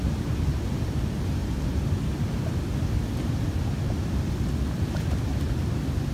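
Water pouring over a dam spillway into whitewater rapids, a steady rushing noise.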